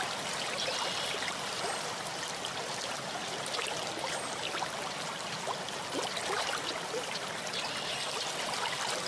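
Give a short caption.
Steady hiss of outdoor background noise on a nest webcam's microphone.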